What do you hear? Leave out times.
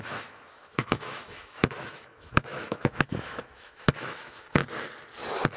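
Basketballs bouncing on a concrete floor and banging off the backboard and rim: many sharp, irregular thuds, each echoing in a large metal-walled barn.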